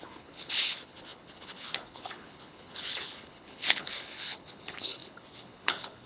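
A cardboard motor mount tube with plywood centering rings being worked off a white mandrel in a lathe chuck by hand: short bursts of rubbing and scraping, with two sharp clicks about two seconds apart near the middle.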